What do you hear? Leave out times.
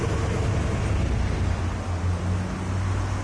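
Motorway traffic: a continuous rush of tyres and engines from cars and trucks passing at speed.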